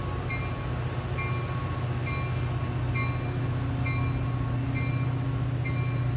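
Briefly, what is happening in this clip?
Metra commuter train arriving: the diesel locomotive's engine runs low and steady as the double-deck cars roll past.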